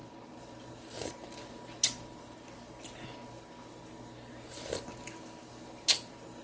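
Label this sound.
tasting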